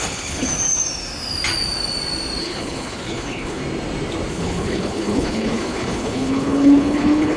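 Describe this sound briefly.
Eizan Electric Railway 700 series electric railcar running on the line.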